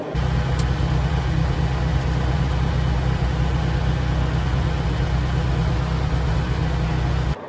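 Heavy truck's diesel engine running steadily at cruising speed, a deep even drone that cuts in suddenly just after the start and cuts off suddenly near the end.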